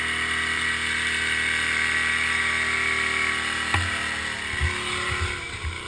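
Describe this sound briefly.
ATV engine idling steadily.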